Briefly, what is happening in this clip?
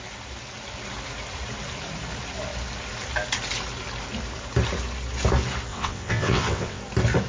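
Chicken, onion and garlic frying in a metal pot with a steady sizzle.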